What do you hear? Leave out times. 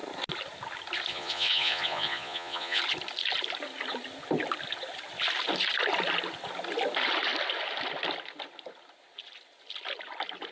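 Canoe being paddled: irregular splashing of paddle strokes and water lapping at the hull, with a few sharp knocks.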